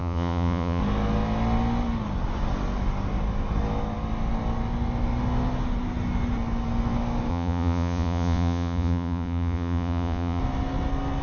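KTM 390 Duke's single-cylinder engine running on the move, its note dipping briefly about one and a half seconds in and then holding and rising slowly.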